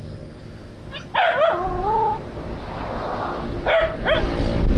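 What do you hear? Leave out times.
A dog barking.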